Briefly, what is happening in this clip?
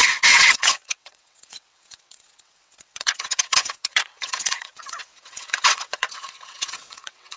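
Tools and parts clattering and clicking on a workbench in irregular bursts.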